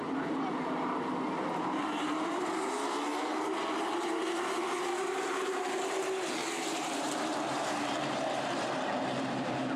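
A pack of super trucks racing past at speed, several engines running together. Their note climbs over the first half and then holds.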